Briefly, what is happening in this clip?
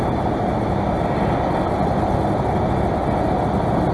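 Steady drone of engine and rushing air inside the cockpit of a light single-engine airplane, with the engine throttled back for a power-off approach.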